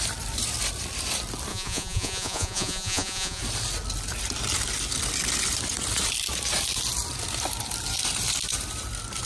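Rustling and crinkling of plant material being handled, with scattered crackles and a few louder rustles about six and eight seconds in.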